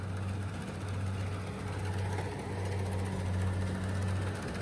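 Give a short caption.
Kubota DC70 rice combine harvester's diesel engine and threshing machinery running under load as it cuts lodged rice, a steady low drone with a slight pulse.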